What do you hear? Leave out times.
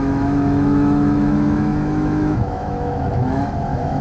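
BMW 323i's straight-six racing engine pulling hard under throttle.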